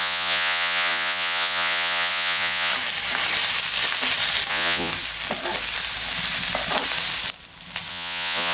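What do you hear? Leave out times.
Onions, green chillies and spice pastes sizzling in hot oil in an iron kadai, stirred with a spatula.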